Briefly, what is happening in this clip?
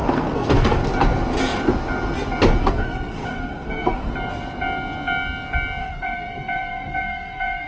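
The Ikoma Cable's 'Doremi' funicular car rumbling past close by.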